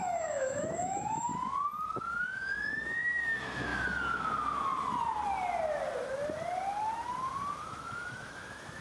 Sound effects > Other mechanisms, engines, machines
Ambulance is on its way. This sound was recorded by me using a Zoom H1 portable voice recorder.